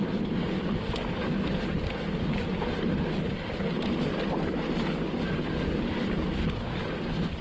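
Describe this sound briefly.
Mountain bike riding down a rough trail: steady rolling noise from the tyres on the ground, scattered sharp knocks and clatters, and wind buffeting the microphone.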